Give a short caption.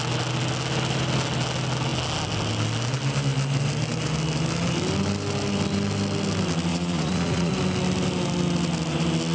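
Electric motors and propellers of a Feiyu X4 quadcopter, heard through its onboard camera, buzzing steadily in flight. Their pitch rises and falls repeatedly as the throttle changes.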